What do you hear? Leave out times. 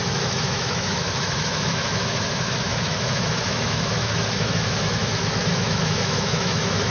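Claas Lexion 760 TerraTrac combine harvesting protein peas. Close up, there is a loud, even hiss of straw and chaff sprayed out behind the machine over its engine.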